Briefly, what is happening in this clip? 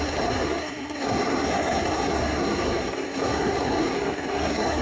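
Workshop machine tool running with a steady motor hum and a low throb, machining metal.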